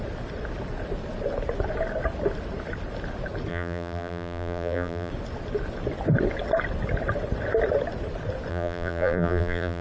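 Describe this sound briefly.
Muffled underwater sound heard through a submerged camera housing: faint water movement with scattered soft clicks and a few dull knocks.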